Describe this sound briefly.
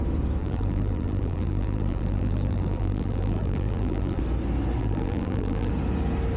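Steady low rumble of a car ferry's engines heard from the open deck.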